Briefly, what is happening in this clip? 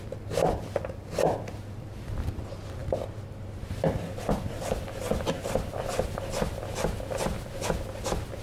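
Chef's knife cutting celeriac on a plastic cutting board.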